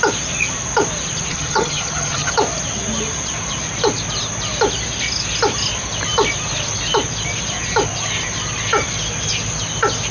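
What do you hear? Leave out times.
Male watercock calling.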